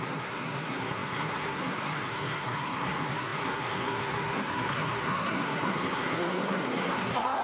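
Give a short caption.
Steady din of vehicles and engines running, with no single event standing out.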